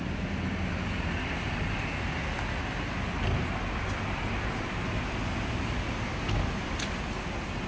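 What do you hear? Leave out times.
Steady low rumble of background noise.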